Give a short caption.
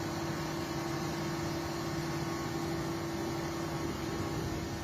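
Macaroni extruding machine running: a loud, steady mechanical hum with one constant tone and no changes.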